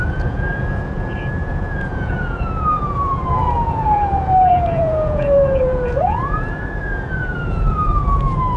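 Police car siren in a slow wail: the pitch sweeps quickly up, holds briefly, then falls slowly, going round twice, over the low rumble of the moving car.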